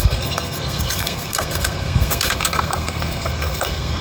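Hard plastic clicks and taps as a plastic oil-filter drain tool is pushed and fitted into place under the oil filter of an outboard engine: a handful of scattered sharp clicks over a steady low rumble.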